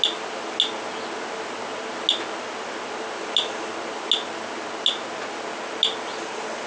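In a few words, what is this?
Geiger counter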